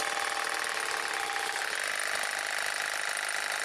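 DeWalt DCH033 18V brushless SDS-Plus hammer drill running with its hammer action on and a masonry bit fitted, free-running in the air without touching a wall. A steady motor note carries the fast, even chatter of the hammer mechanism.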